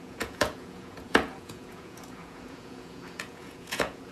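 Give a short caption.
Metal melon baller scraping and gouging into a raw turnip lid to hollow out a small chimney hole: about half a dozen short, faint scrapes and clicks at irregular intervals.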